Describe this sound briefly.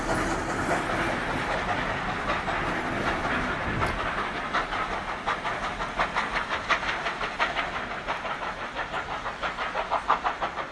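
NSWGR C38 class steam locomotive 3801 pulling away with its train.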